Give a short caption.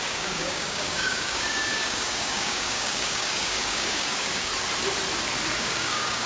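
Artificial waterfall running down a rock wall into an indoor pool, a steady even rush of falling water.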